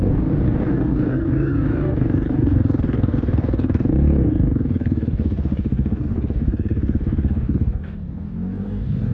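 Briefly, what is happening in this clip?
Motocross bike engine running hard, its pitch rising and falling as the throttle opens and closes.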